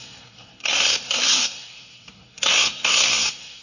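A small power tool whirring in two pairs of short bursts, about a second in and again near the end, as a fastener under the car is run out.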